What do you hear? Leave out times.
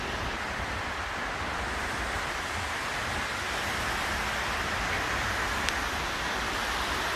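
Steady noise of highway traffic on rain-wet roads.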